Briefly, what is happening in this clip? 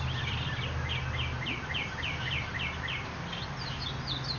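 Small birds chirping and trilling.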